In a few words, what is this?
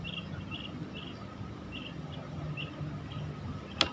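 bird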